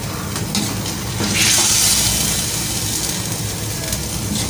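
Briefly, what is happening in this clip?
Hot chops curry still sizzling in the wok after the flame is off, as it is spooned out into a glass dish.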